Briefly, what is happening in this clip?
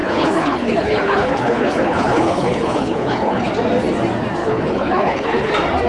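Audience chatter: many voices talking at once in a steady babble, with no single voice standing out.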